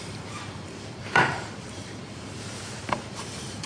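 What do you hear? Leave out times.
Scattered sharp knocks and taps of white kitchen trays and dishes on a countertop as a sardine is dipped in egg and laid in breadcrumbs.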